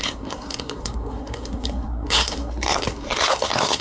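A trading-card pack's foil wrapper being torn open and crinkled by hand: light rustling, then three louder crinkly bursts in the second half.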